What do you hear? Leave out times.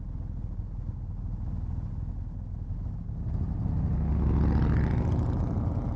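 Motorcycle engines running at low speed as the group slows to a near stop, the rider's own BMW R 1250 GS Adventure boxer twin among them.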